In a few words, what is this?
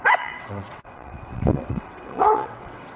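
dog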